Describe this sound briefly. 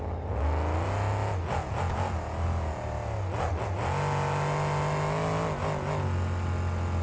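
Monster truck engine running hard and revving, its pitch rising and falling repeatedly.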